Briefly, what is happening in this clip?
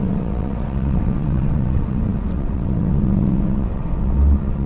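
Mercedes-Benz E63 AMG's 5.5-litre twin-turbo V8, heard from inside the cabin in Sport Plus mode, accelerating.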